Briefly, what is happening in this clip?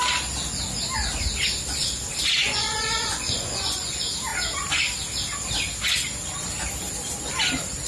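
Starling (jalak) nestlings calling: a run of short, high, falling chirps.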